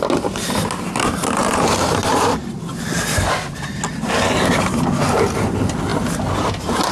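Irregular scraping, rustling and knocking from hand work, over a steady low hum.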